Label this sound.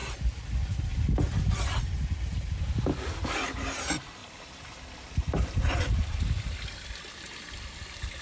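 cleaver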